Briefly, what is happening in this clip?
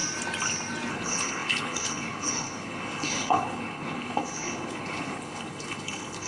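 Wet squelching, sloshing and dripping as a hand squeezes tamarind pulp into a pot of broth.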